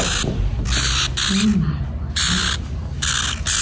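Newborn hamster pups crying: about five short, shrill squeaks in quick succession.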